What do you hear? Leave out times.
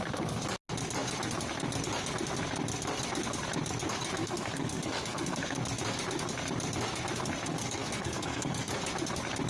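XIESHUN XS-1450 folder gluer running, its belts, rollers and folding sections carrying corrugated board blanks through with a dense, steady mechanical clatter.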